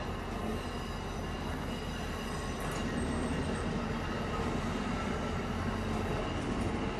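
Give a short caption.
Amtrak Amfleet passenger cars rolling past on a curve with a steady rumble and wheel clicking.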